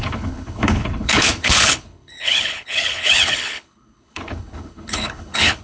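Hand tools on the steering tie-rod end's castle nut: metal clinks of a wrench and socket, two sharp knocks about one and a half seconds in, and a ratchet clicking.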